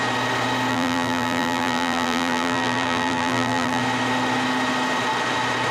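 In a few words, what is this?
lathe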